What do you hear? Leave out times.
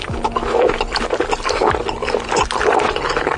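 Close-miked ASMR mukbang eating: a person chewing mouthfuls of creamy shell pasta with meat, many small irregular mouth clicks.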